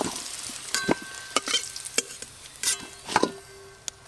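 Potatoes sizzling in hot mustard oil in a wok as a metal spatula lifts them out. A series of sharp clinks comes from the spatula striking the wok and a steel bowl, and the bowl rings briefly after some of them. The sizzle fades toward the end.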